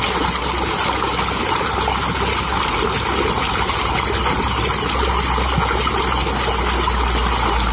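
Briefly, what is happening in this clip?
Water trickling and running steadily in a river.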